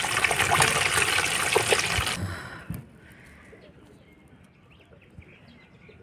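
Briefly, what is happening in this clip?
Potato rolls deep-frying in hot oil.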